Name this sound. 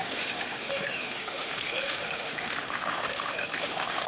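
water pump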